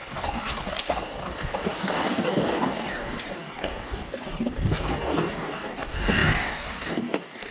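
Sea water sloshing and splashing irregularly against shoreline rocks as a large hooked squid is drawn in at the water's edge, with a louder splash near the end.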